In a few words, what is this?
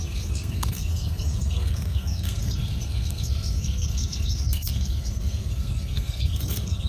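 birds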